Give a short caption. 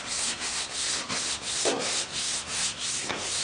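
150-grit sandpaper on a hand pad rubbed in quick back-and-forth strokes over a Chevy truck's painted front fender, scuffing the old clear coat so new paint will stick. A few sharper knocks stand out among the strokes.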